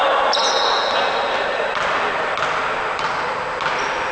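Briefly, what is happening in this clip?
A basketball being dribbled on a hardwood court before a free throw.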